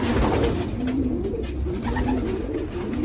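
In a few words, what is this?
pigeon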